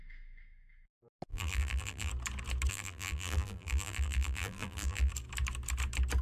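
Fast, continuous typing on a computer keyboard: a dense rattle of key clicks over a low hum. It starts about one and a half seconds in and stops abruptly near the end.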